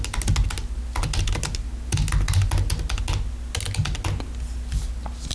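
Typing on a computer keyboard: faint, quick runs of key clicks with short pauses between them.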